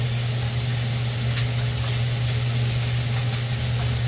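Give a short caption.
Polish sausage frying in a tablespoon of bacon grease in a pan: a steady sizzle with scattered small crackles.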